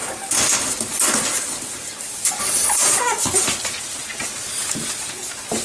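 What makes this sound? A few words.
puppy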